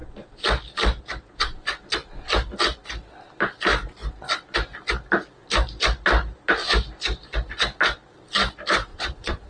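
Chef's knife chopping onion on a plastic cutting board: uneven taps of the blade on the board, about three a second.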